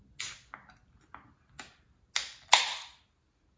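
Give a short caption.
Pull-tab aluminium can of Monster Rehab tea lemonade being opened: a few quick small clicks as fingers work the tab.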